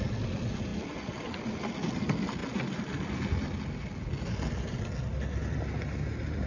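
Longboard wheels rolling over rough concrete paving: a steady low rumble with a few faint clicks as the wheels cross cracks and joints.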